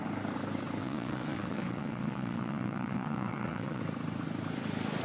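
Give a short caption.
An Emirates Boeing 777-300ER's GE90 engines whine as the jet passes low on approach with its gear down.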